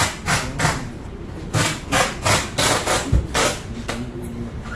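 Portable electric milking machine hissing air in short, sharp bursts, about three a second, in two runs with a pause of about a second between them.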